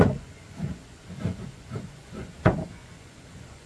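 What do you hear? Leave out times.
Timber being worked by hand.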